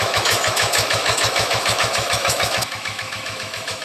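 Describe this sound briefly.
Single-cylinder diesel engine of a Quick G1000 hand tractor chugging steadily.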